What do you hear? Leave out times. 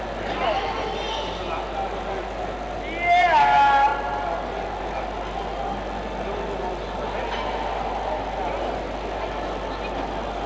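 Indoor arena crowd chatter, a steady murmur of voices.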